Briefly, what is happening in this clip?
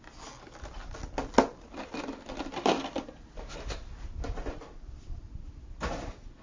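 Scattered rustling, clicks and knocks of small objects being handled and put away while tidying up.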